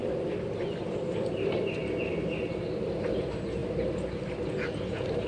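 Outdoor ambience: a steady low hum throughout, with a bird twice giving a quick series of four short high notes on one pitch, and a few faint clicks.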